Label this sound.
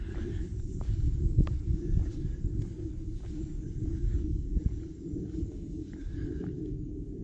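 footsteps, wind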